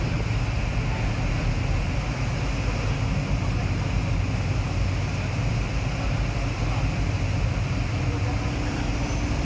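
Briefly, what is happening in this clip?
Motorboat under way at speed: a steady engine drone mixed with wind rushing over the microphone and water noise from the hull.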